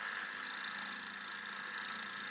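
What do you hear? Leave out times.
Small bench lathe running, its electric motor and spindle giving a steady high whine.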